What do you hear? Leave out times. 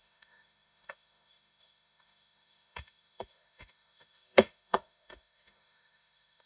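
Chopping with a blade.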